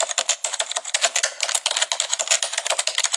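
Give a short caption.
Computer keyboard typing.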